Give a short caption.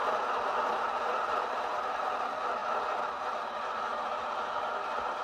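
Mainstays single-serve pod coffee maker running with a steady, even rushing noise as it heats its water for brewing.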